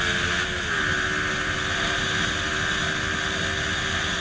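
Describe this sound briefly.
Yamaha MT-15's 155 cc single-cylinder engine pulling while riding.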